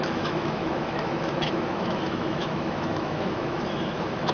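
Scissors snipping through a pastel paper sheet: short sharp clicks at irregular intervals over a steady background hum.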